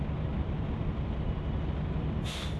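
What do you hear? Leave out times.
Heavy diesel truck engine idling.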